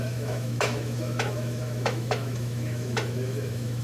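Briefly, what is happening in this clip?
Garlic frying in a nonstick pan with a steady sizzle, while a cooking spoon stirs it and knocks against the pan several times.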